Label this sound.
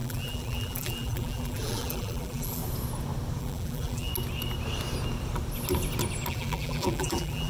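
fidget spinner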